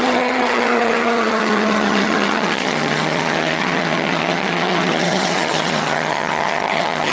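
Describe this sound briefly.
Racing touring cars' engines running hard as a stream of cars laps past, the pitch stepping up and down with gear changes and falling away as each car goes by.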